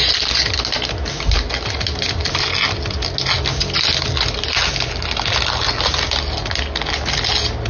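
Foil wrapper of a Pokémon trading card booster pack crinkling as it is torn open by hand: a run of irregular crackles and clicks.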